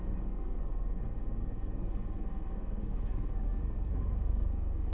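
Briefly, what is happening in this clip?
Toyota Land Cruiser Prado driving slowly: a steady low engine and road rumble, with a few short clicks and knocks.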